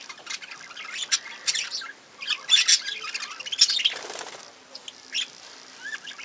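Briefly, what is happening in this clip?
A flock of budgerigars chattering.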